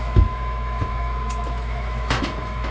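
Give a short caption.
Steady mechanical hum from the gas furnace, with scattered clicks and knocks as its sheet-metal front cover panel is unscrewed and lifted off.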